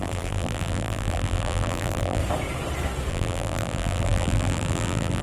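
Cargo truck's engine running as it drives away over a rough gravel road, a low rumble that swells slightly near the end.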